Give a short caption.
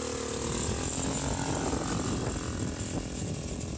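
Off-road dune buggy's engine running with a steady note.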